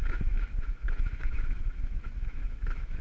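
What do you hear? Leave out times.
A steel-frame touring bicycle rolling fast down a rough gravel trail: wind rumbling on the microphone, with tyres crunching over stones and the bike rattling and knocking over bumps.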